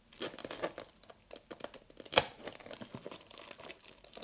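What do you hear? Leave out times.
Silver duct tape being cut with a small knife blade and peeled off a taped-up package: irregular crinkling, tearing and scraping, with a few dull knocks.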